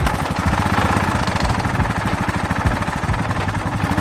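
Honda Foreman 450 ES ATV's single-cylinder four-stroke engine idling, a steady run of rapid, even firing pulses.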